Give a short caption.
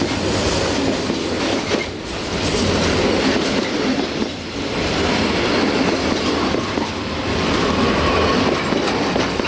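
Freight train wagons rolling past close by, wheels clattering over the rail joints with an occasional brief squeal.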